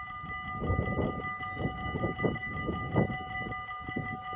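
Dutch level-crossing warning bells ringing continuously as the crossing's barriers come down, a steady high-pitched ringing over an irregular low rumble.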